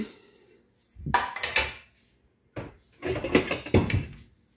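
A kitchen cupboard being rummaged: wooden cabinet doors knocking and a metal cooking pot clattering, in several separate bursts.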